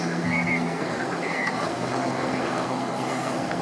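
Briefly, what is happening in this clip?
Steady low vehicle engine hum under a noisy background, with a few short, faint bird chirps over it.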